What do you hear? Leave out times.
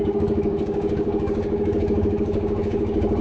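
A Tianli 1115 single-cylinder diesel inboard on a small wooden boat, running at a steady, even drone under way. Water rushes along the hull.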